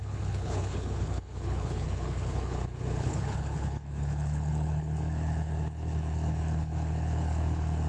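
Yamaha Rhino side-by-side's single-cylinder engine running under throttle as it drives through snow, dipping briefly a few times as the throttle eases.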